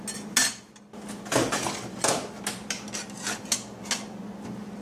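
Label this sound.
angle grinder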